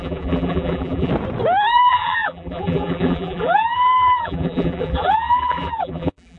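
A white-coated seal pup calling three times, each call lasting under a second and rising, holding and then falling in pitch, over wind rumbling on the microphone. The sound cuts off suddenly near the end.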